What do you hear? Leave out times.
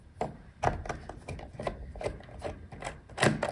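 Small precision screwdriver backing screws out of a laptop's plastic bottom cover: faint, irregular clicks, ticks and light scrapes of the bit in the screw heads and against the case.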